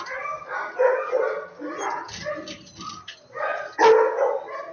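Shelter dogs barking and yipping in a quick run of short calls, with one sharp, loud bark near the end.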